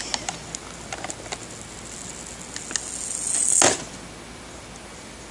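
Plastic blister packaging being pried open with a pencil: small clicks and crinkles, then a short rising scrape that ends in one sharp snap of plastic about four seconds in.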